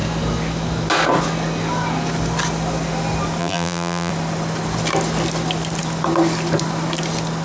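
Spoon and utensil knocks against a cooking pot of soup: one sharp clunk about a second in, then lighter taps every second or so, over a steady low hum.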